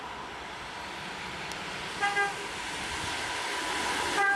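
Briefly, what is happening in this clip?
EP2D electric multiple unit sounding its horn in greeting.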